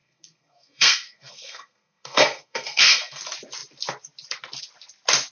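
Clear plastic shrink-wrap being torn off a sealed box of trading cards: several sharp snaps, the loudest about a second, two and two and a half seconds in, with crinkling and rustling of plastic and cardboard between them.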